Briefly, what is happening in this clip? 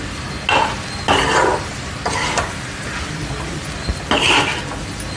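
Metal perforated spatula stirring and scraping spiced potato cubes around a nonstick kadai in hot oil.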